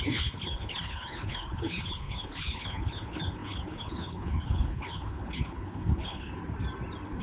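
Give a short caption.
Parrots squawking.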